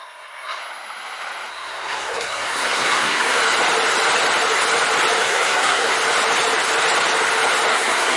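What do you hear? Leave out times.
Kintetsu 80000 series Hinotori electric limited express train passing at speed.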